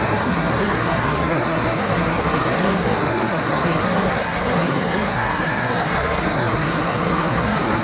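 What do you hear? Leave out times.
Steam-powered band sawmill running: a steady, loud mechanical rumble and whir.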